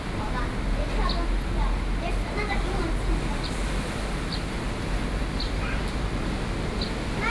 頭城鎮石城里, Yilan County - Next to the fishing port
Next to the fishing port, Tourist, On the coast, Sound of the waves, Very hot weather
Sony PCM D50+ Soundman OKM II
Toucheng Township, Yilan County, Taiwan, 21 July, ~15:00